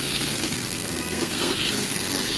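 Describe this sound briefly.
Small gas engine of a Craftsman 22-inch wheeled string trimmer running steadily at speed.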